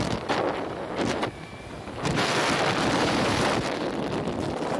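Wind buffeting the microphone of a Honda scooter riding at about 60 km/h: a loud rushing that dips briefly about one and a half seconds in, then comes back stronger.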